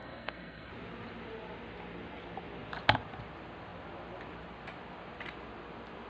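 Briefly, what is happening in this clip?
A white plastic spoon knocking and scraping in a paper takeaway box beside plastic cups while eating: a few sharp clicks over a steady hiss.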